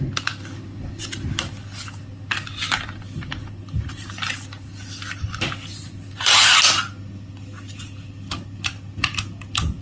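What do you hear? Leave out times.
Light clicks and taps of a hard plastic toy figure being handled and turned over.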